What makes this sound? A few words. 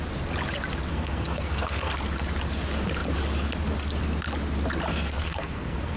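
water splashing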